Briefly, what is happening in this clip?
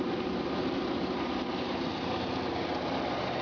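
EMD GP38 diesel-electric freight locomotives passing close by, their engines running steadily under power along with the rumble of the wheels on the rails.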